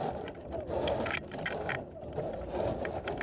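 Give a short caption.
Aluminium pontoon boat hulls breaking and scraping through thin ice and slush: a continuous grinding crunch broken by many sharp cracks, over rushing water and the boat's outboard motor running.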